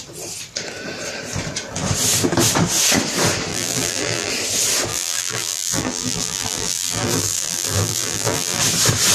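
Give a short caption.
Palms rubbing over freshly glued patterned paper to press it flat onto a cardboard album page: a papery scraping in repeated strokes.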